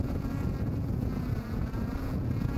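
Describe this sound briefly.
Traxxas Aton quadcopter's electric motors and propellers running in a hover, heard close up from the camera it carries: a steady buzzing drone over a rush of prop wash. The pitch wavers slightly as the throttle is adjusted.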